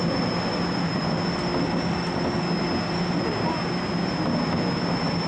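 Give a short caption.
Running sound of an E127-series electric train (KuMoHa E127-8) heard from the front of the motor car as it travels along the line, with steady rail and motor noise and a steady high whine.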